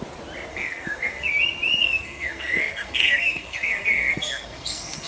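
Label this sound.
bird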